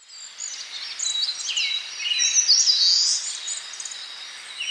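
Small birds chirping and twittering over a faint outdoor hiss, the calls thickest about halfway through.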